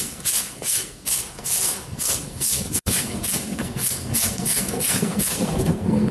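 Broom sweeping dead leaves and dirt: faint, quick swishes of the bristles, about two or three strokes a second.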